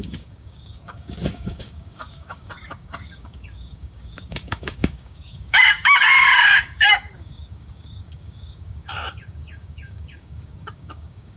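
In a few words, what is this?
rooster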